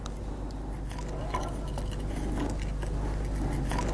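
Pocket knife scraping and shaving the outside of a pine-wood shepherd's flute to thin it: faint, irregular small scrapes and clicks that grow slightly louder as the paring gets going.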